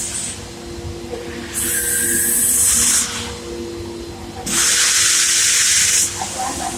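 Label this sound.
floor scrubber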